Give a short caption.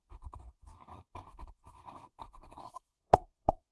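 Rubber toilet plungers handled close to a lavalier microphone.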